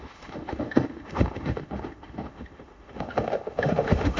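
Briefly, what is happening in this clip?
Fully loaded Landescape tandem bicycle rolling down a stony grass track towards and past the listener, with irregular knocks and clatters from tyres on stones and the rattling bike and panniers.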